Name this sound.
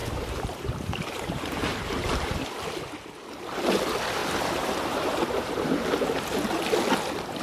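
ocean waves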